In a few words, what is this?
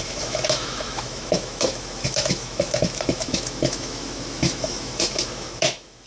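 spoon on cup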